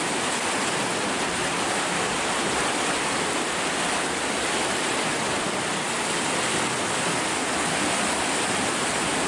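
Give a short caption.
Fast-flowing river water rushing and churning along a stone embankment: a loud, steady rush.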